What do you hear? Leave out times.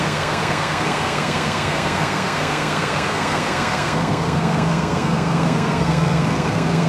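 Diesel tourist railcar running, heard from inside the passenger cabin: a steady engine drone with track and running noise.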